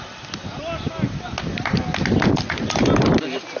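Running footsteps close to the microphone, a rapid patter of sharp knocks over a rising rumble, with faint shouts from the pitch; the sound stops abruptly about three and a half seconds in.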